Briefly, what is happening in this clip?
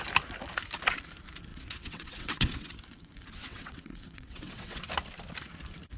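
Small kindling fire crackling and popping as it catches, with sharp snaps here and there.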